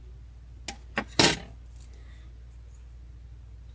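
Small metal tools handled on a fly-tying bench, heading into the whip finish: two light clicks about a second in, a short metallic clatter just after, and a faint tick near two seconds.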